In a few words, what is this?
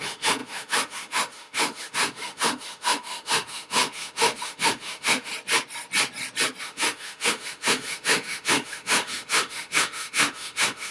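handsaw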